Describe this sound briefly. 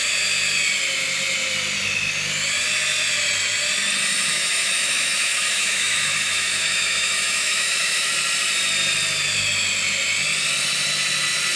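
Electric rotary polisher switched on and running with its foam pad on the car's clear coat, a steady motor whine. The pitch dips and recovers several times.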